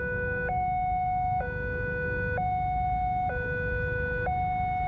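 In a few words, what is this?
crossing alarm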